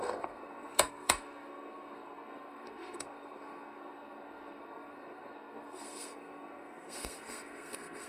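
Steel ladle clinking twice against a steel pot of simmering milk and vermicelli, then a few softer stirring and scraping noises and a last light clink near the end, over a steady low hum.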